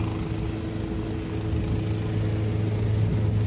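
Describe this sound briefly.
Zhonglian F27 ultralight helicopter's engine and rotor running in a steady drone during a factory test flight, with the helicopter lifting into a low hover over the helipad.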